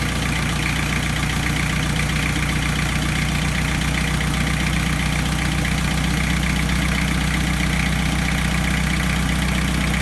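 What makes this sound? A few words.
diesel engine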